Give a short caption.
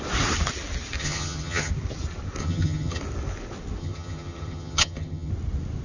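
A single shot from a moderated .30-calibre PCP air rifle, an Umarex Gauntlet 30.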